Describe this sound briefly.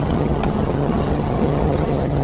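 Wind rushing and buffeting over the microphone from a moving car, with road and engine noise beneath: a loud, steady rushing.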